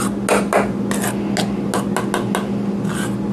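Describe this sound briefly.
A utensil scraping and knocking against the inside of a stainless steel mixing bowl as a thick chocolate cream-cheese filling is scraped out, in irregular short clicks and scrapes.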